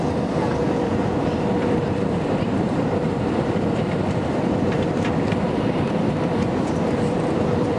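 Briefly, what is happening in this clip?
Steady cabin noise inside an Airbus A320-214 on approach, heard from a seat over the wing: the rush of airflow and the hum of its CFM56 engines, with one steady mid-pitched tone running through it.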